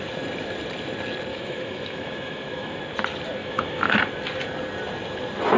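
Water boiling in a stainless steel pot on a gas burner, a steady hiss, broken in the second half by a few short knocks or clinks, the loudest about four seconds in and another near the end.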